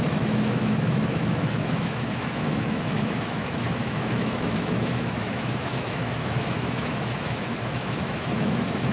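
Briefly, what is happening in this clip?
Steady rushing noise with a low rumble underneath, even throughout, with no distinct events.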